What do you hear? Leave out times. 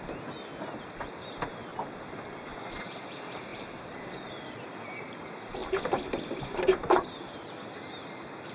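Steady rushing outdoor background of a river.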